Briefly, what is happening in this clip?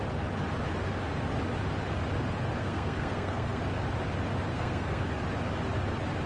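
Steady roar of jet airliner cabin noise, engine and airflow.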